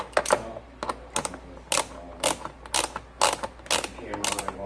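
Ratchet socket wrench clicking as it backs a screw out of a GY6 scooter engine's plastic housing, sharp clicks in quick pairs about every half second, with some faint creaking.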